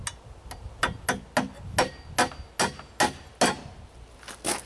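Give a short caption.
Hammer driving 1-1/2-inch galvanized joist hanger nails through a steel joist hanger into a wooden beam.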